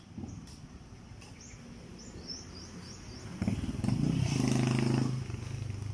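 A motorcycle tricycle's engine passes close by. It comes up suddenly about three and a half seconds in, is loudest for the next second and a half, then drops back but keeps running. Before it, a run of short, high, rising chirps.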